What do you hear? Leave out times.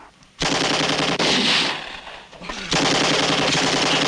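Automatic machine-gun fire in three long bursts of rapid shots.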